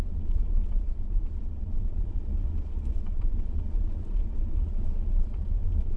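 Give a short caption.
Chevrolet V8 car cruising on a gravel road: a steady low rumble of engine and tyres on gravel, with occasional faint ticks.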